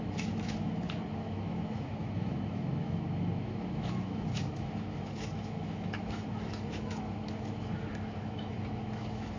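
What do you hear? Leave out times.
Smarter TIG-180S DC inverter welder switched on and idling with no load, giving a steady hum.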